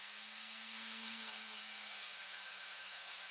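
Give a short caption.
Angle grinder fitted with a 240-grit sanding disc running steadily as it sands the live edge of an ash slab. The motor's high whine wavers a little in pitch as the disc is worked along the wood.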